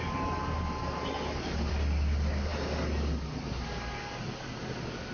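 Loud outdoor noise with a heavy low rumble that drops away about three seconds in, over a steady hiss.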